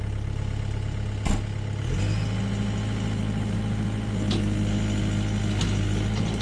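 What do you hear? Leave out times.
LiuGong hydraulic excavator's diesel engine running steadily during the arm-in ("coming in") movement.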